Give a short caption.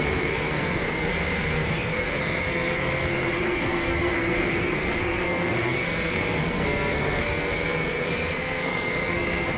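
A cheap camera drone's electric motors and propellers buzzing loudly close to the microphone.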